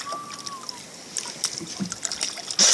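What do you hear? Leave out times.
Water splashing and sloshing around a small boat.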